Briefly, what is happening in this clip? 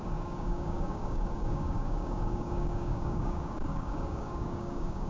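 Steady road and engine noise of a moving car picked up by a dash cam: a continuous deep rumble with a faint steady hum over it.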